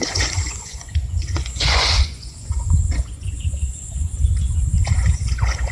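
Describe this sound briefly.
A plastic bucket bailing water out of a shallow ditch.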